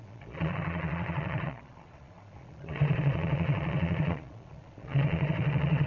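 Industrial sewing machine stitching leather in three short runs of rapid, even stitches, its motor humming steadily in the pauses between runs. It is top-stitching a motorcycle seat cover through three layers of leather.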